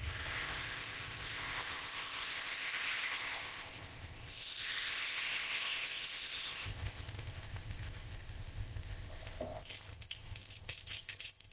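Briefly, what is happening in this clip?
Dosa batter sizzling on a hot iron tawa as oil goes on.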